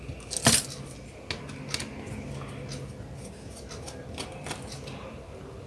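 Small clicks and taps of hand tools and small parts being handled on an opened tablet, with one louder click about a second in and a few lighter ones after.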